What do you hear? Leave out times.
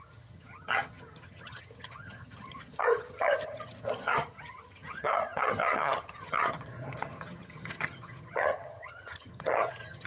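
Young puppy whining and yelping in short, high cries.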